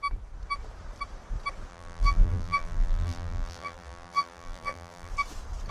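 Golden Mask Coin Killer metal detector with a 9-inch Spider coil giving a train of short identical beeps, about two a second, as the coil sweeps over a clay pot of coins buried 70 cm deep: a clean, repeatable target signal.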